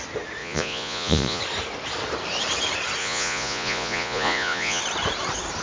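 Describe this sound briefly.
Electric 1/10-scale 2wd stadium trucks racing past close by, their motors and drivetrains whining and wavering up and down in pitch as they speed up and slow down.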